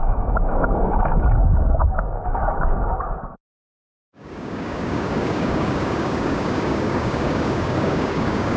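Muffled gurgling water with a few light knocks, cutting out for under a second, then the steady rush of a river.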